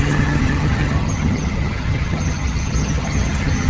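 Diesel engine of a flat-deck truck with a loader crane, running with a steady low rumble as the truck moves off, with small birds chirping faintly.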